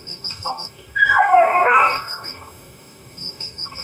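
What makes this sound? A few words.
animal call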